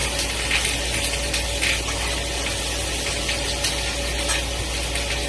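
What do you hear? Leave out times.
Butter melting and sizzling in a hot cast-iron skillet around seared pork chops: a steady hiss with scattered crackles and spits, over a steady low hum.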